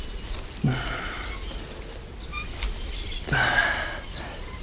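Two short sighing breaths from a man, about a second in and again past three seconds, over quiet rural ambience with faint scattered bird chirps.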